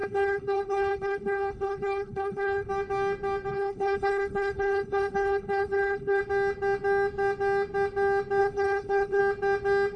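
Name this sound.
saxophone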